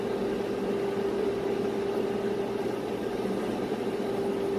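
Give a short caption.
Aircraft pushback heard from the nose gear: a tug's engine and the Boeing 787-9 run together as a steady mechanical noise. A whine in it sinks slowly in pitch, and the low rumble swells.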